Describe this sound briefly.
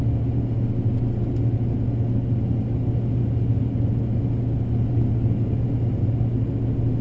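Combine harvester running steadily while shelling corn, heard from inside the cab: a constant low drone.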